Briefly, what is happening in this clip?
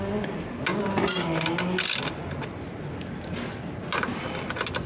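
Scattered light metallic clinks and taps of an Allen key and hands working on a motorcycle's rear brake caliper bolts as they are tightened.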